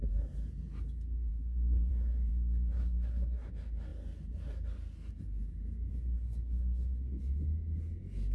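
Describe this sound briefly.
Microfibre cloth rubbed in repeated back-and-forth strokes over a perforated leather car seat, wiping off the leather cleaner, with a low rumble underneath.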